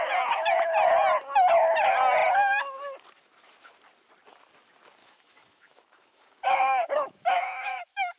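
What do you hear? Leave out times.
A pack of young rabbit hounds baying on a rabbit's scent trail.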